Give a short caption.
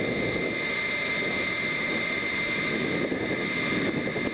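Onboard sound of a model Rafale jet in flight: a steady high whine from its engine over loud rushing airflow.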